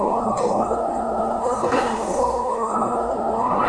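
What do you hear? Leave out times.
Water spinach and boiled eggs frying in a metal kadai: a steady sizzle with the scrape of a metal spatula stirring.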